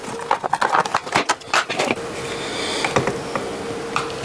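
Handling noise from an opened Bitmain Antminer power supply: a quick run of sharp plastic and metal clicks and taps over the first two seconds, then a few scattered clicks as the fan bracket is lifted out of the case.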